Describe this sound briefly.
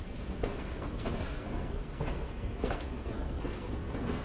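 Diesel-hauled passenger train running along the track, heard through an open carriage window: a steady rumble with the wheels clicking over rail joints.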